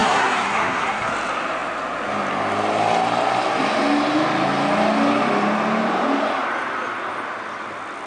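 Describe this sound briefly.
Alfa Romeo GT's 3.2 V6 accelerating hard around the estate and passing by several times with a BMC CDA carbon intake airbox fitted, its engine and induction note rising as the car comes near and fading as it drives off.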